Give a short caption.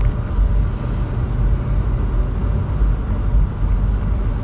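Steady low rumble of a car driving, heard from inside the cabin: engine and tyre noise.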